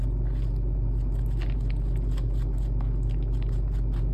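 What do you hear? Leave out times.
Metal palette knife scraping and tapping thick sand-stone texture paste on a paper palette and canvas.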